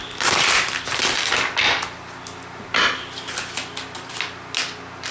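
A deck of oracle cards being shuffled and a card pulled. There is rustling for the first couple of seconds, then two sharp card slaps about a second apart and a few lighter ticks.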